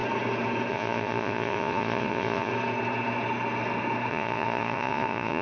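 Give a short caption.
Horizontal metal-cutting bandsaw running and cutting slowly through a metal block held in its vise: a steady motor hum and blade whine with the scrape of the teeth in the cut. The blade is a fine 24-tooth one, which the owner finds too fine, making the cut very slow.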